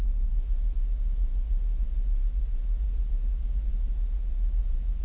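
Diesel engine of a Kenworth W900L truck idling, heard inside the cab as a steady low rumble.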